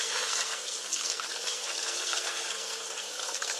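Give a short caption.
Currys CDWTT10 dishwasher running.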